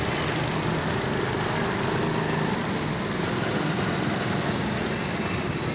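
Street traffic: small motorbike engines running and passing in a steady rumble.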